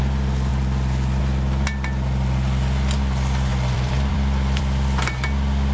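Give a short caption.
Mini excavator engine running steadily.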